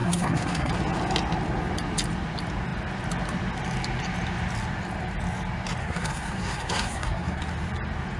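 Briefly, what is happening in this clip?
A car's engine idling, heard from inside the cabin as a steady low hum. Small scattered clicks and rustles come from fries being eaten out of a paper tray.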